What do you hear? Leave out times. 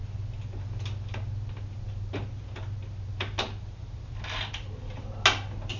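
Scattered small clicks and taps of a thin metal pick and fingers working against the plastic front-grille trim of a pickup truck while a wire is fished through.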